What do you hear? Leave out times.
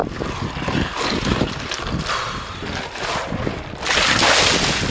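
Wind on the microphone.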